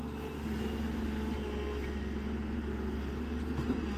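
JCB NXT 205 tracked excavator's diesel engine running steadily as the arm and bucket work, a little louder from about half a second in. A single brief knock sounds near the end.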